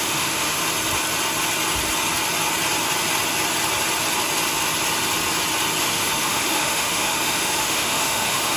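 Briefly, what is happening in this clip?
Large band sawmill running steadily, its blade sawing lengthwise through a big teak log.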